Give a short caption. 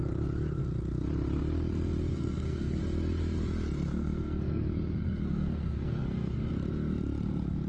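Trail motorcycle engine running steadily, its sound holding an even level.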